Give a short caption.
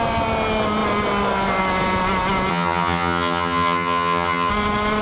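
Onboard sound of a 125cc two-stroke TaG racing kart engine at high revs. Its pitch climbs along the straights and drops sharply several times as the driver lifts off and brakes for corners.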